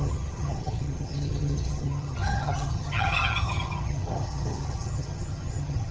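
A bird, likely domestic fowl, calls once about two and a half seconds in: a short run of rapid, broken notes lasting about a second and a half. A faint, steady low rumble runs underneath.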